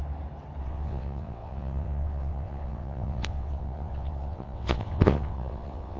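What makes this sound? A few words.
boat engine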